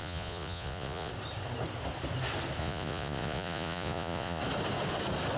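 Steam locomotive hauling passenger coaches running past, its rumble and noise growing steadily louder as it approaches.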